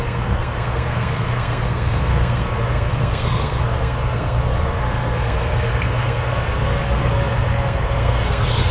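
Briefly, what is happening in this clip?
Crickets chirping in a steady, rapidly pulsing high trill over a low steady hum, with a few faint ticks scattered through.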